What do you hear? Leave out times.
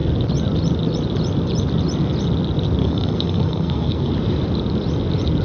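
Natural outdoor ambience of calling animals: a steady high-pitched drone.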